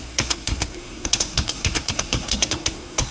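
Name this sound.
keyboard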